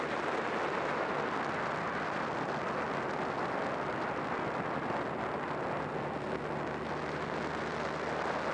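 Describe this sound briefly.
Honda Rebel 250's parallel-twin engine running at a steady cruise under heavy wind rush over the microphone.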